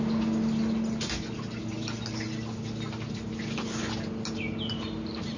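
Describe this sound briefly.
Dough being kneaded and pulled apart by hand on a counter, with a few sharp knocks and clatter, over a steady low hum; birds chirp now and then in the background.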